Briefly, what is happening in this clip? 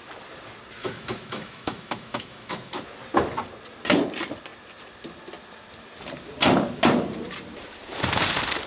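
Metal tongs clinking and knocking against a wire skimmer and a steel bowl as twisted donuts are lifted from frying oil and tossed in sugar: irregular runs of sharp clinks over a steady sizzle.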